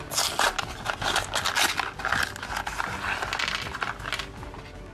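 Cardboard LEGO minifigure blind box being torn open by hand: crackling, rustling cardboard and paper with many small clicks. A few sharp clicks come near the end as small plastic pieces land on the table.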